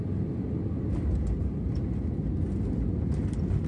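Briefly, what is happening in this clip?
Airliner cabin noise during the night landing: a steady low rumble of engines and airflow.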